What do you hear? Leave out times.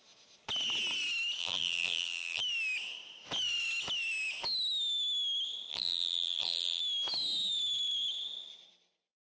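A Boomer Fireworks Silvery-Hawk 61-shot cake firing Saturn missiles. The fuse catches with a burst of hiss.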